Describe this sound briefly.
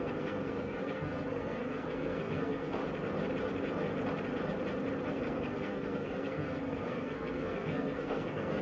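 Homebuilt gyroscopic 'anti-gravity' machine running at speed, its weighted arms spinning on a stand: a steady mechanical whir with a fast, even rattle.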